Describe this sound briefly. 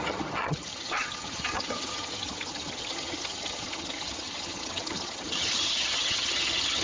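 Brook trout fillets sizzling as they fry in oil in a cast iron skillet over a campfire.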